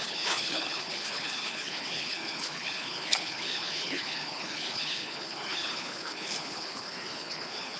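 Outdoor ambience: scattered short bird chirps over a steady high-pitched hiss, with a sharp click about three seconds in.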